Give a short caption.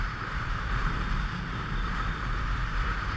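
Motorcycle riding along, with wind rushing over the microphone and the engine running beneath it.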